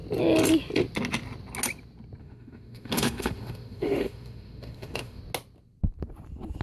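Plastic toy trains and track pieces being handled: scattered clicks, clatter and rustling, with two sharp knocks a second apart near the end.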